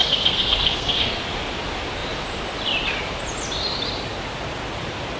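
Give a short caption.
Forest ambience.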